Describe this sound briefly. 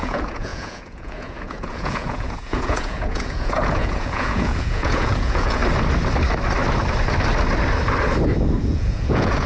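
Mountain bike descending a dry dirt trail: wind buffeting the bike-mounted camera's microphone over the hiss of knobby tyres on dirt, with frequent rattles and knocks over bumps.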